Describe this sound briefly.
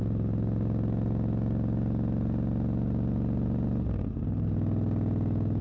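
Triumph Scrambler 1200 XC's parallel-twin engine running steadily under load.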